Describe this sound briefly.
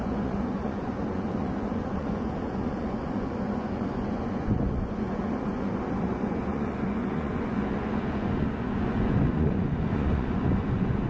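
Stainless-steel Metra bilevel passenger cars rolling past on the rails: a steady low rumble of wheels and trucks.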